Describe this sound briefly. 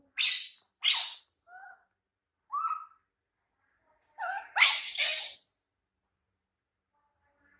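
Baby macaque crying in distress: short, sharp, high-pitched shrieks and brief squeaky calls, broken by silent gaps.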